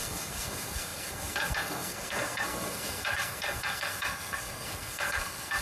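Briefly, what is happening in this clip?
Kitchen handling noise: a paper towel rubbing a kasra flatbread on a hot flat griddle, over a faint steady hiss.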